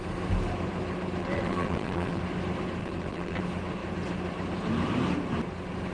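Engines of armoured combat vehicles running with a steady, low, even drone.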